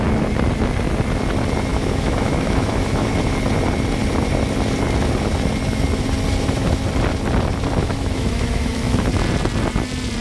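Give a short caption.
Quadcopter drone's propellers humming at a steady pitch, with wind rushing over the microphone.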